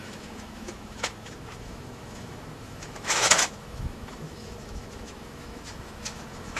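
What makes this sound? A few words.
fire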